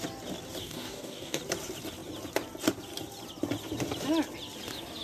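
A tub full of baby Rhode Island Red chicks peeping, many short high chirps overlapping, with a few sharp knocks as chicks are handled into a cardboard carrier.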